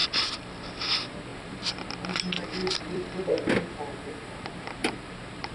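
Indistinct background voices in a small room, with several sharp clicks and taps scattered through.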